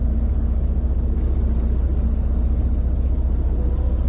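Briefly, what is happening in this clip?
Fishing boat's engine idling, a steady low drone with an even throb and a faint hum.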